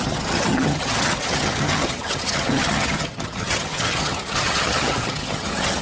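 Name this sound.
plastic bag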